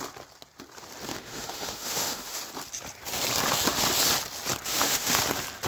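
Dry rustling and crinkling, louder from about three seconds in: footsteps through dry grass and the handling of a plastic bag around a wire bird cage.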